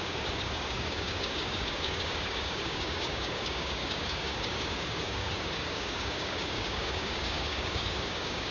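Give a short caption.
A steady, even outdoor hiss with no distinct events and a faint high-pitched shimmer running through it; no call or movement from the moose stands out.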